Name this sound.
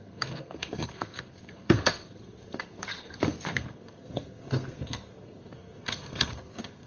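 metal parts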